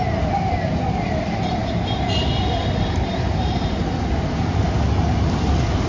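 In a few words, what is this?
siren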